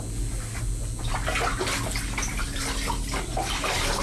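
Water running from a tap and splashing unevenly in a bathroom sink.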